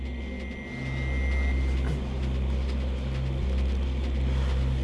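A steady low droning rumble, with a faint thin high tone over it for the first second and a half.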